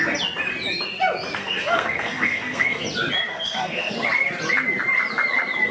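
White-rumped shama (murai batu) singing a varied run of whistled notes, sliding up and down. About three and a half seconds in it breaks into a quick string of repeated notes.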